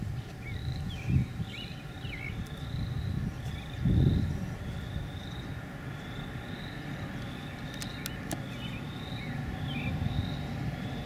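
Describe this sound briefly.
Outdoor field ambience.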